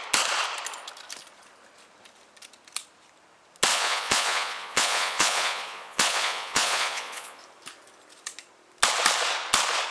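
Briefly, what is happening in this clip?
Revolver fired in fast strings of several shots each.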